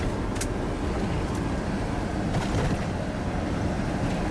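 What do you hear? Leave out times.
Cabin noise inside a 4x4 driving on a gravel road: a steady low rumble of engine and tyres on gravel, with a few sharp clicks and rattles.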